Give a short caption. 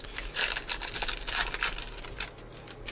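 Foil wrapper of a Topps baseball card pack being torn open and crinkled.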